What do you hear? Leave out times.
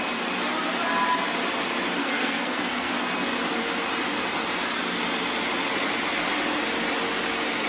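Several robot vacuum cleaners running at once on a tiled floor, a steady hum of their motors and brushes as they sweep up confetti.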